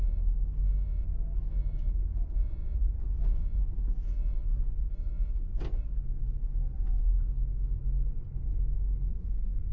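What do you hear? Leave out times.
Intercity bus engine and road rumble heard from inside the bus.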